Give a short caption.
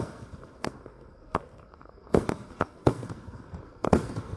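Cosmic Fireworks Swamp Beast 22-shot firework cake firing.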